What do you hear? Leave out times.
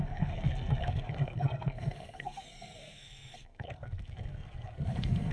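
Scuba regulator breathing heard underwater.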